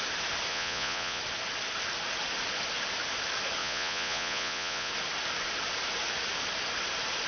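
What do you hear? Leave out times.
Heavy rain pouring down in a summer downpour, a steady dense hiss.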